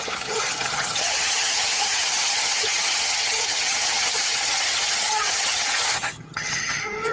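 Live caterpillars sizzling as they are dropped into hot oil in a wok: a steady hiss that swells about a second in and stops shortly before the end.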